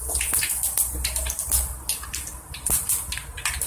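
Mustard and cumin seeds crackling and popping in hot oil as a tempering fries. The sharp pops come at irregular intervals over a faint sizzle, with one louder pop about three seconds in. The spluttering is the sign that the oil is hot enough for the tempering.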